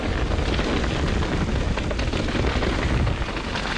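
Commencal Meta SX mountain bike rolling fast down a dirt trail: a steady, loud rumble of tyres on dirt with the clatter of the bike over roots and rocks.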